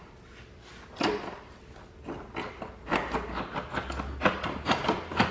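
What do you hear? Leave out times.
Plastic intake manifold of a BMW M54 engine being worked loose by hand, knocking and rattling against the engine.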